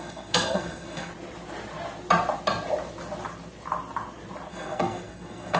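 Wooden spoon stirring flaked salt cod and vegetables in a stainless steel pot, scraping the bottom and knocking against the side of the pan several times at irregular intervals.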